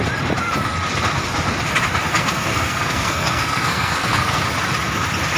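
Amusement-park kiddie ride train running: a steady rumble and rattle of the moving cars, with a thin steady whine over it.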